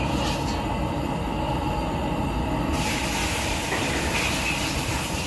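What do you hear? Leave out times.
A stove runs with a steady roar under a hot carbon-steel wok.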